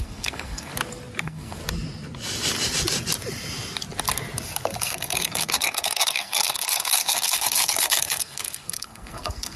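Foil seasoning sachet from an instant-ramen pack crinkling loudly as it is squeezed and shaken empty over the pot, for about three seconds from just past the middle. Scattered clicks and light rustling come before it.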